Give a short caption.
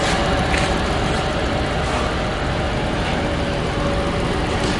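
Steady hum of an electric motor-driven fan running, with a faint steady whine over it, from the industrial oven's ABB blower motor.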